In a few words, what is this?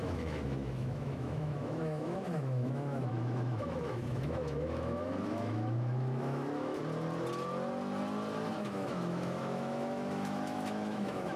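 car engine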